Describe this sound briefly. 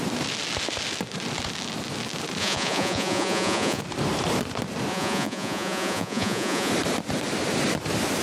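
Aerial fireworks display.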